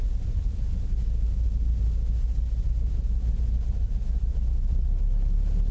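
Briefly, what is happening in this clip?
Light high-wing airplane's piston engine running at low taxi power: a steady low rumble.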